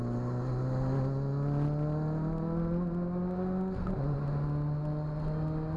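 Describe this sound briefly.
Nissan 200SX S13's turbocharged CA18DET 1.8-litre inline-four with a custom 3-inch exhaust pulling hard, heard from inside the cabin.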